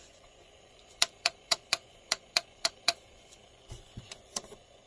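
Plastic push buttons on a Hello Kitty KT2052P alarm clock radio clicking as they are pressed: about eight quick clicks in a row, roughly four a second, then a few softer taps.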